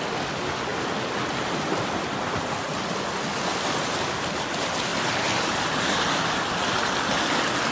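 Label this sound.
stream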